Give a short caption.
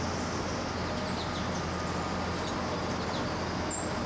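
A steady low background rumble.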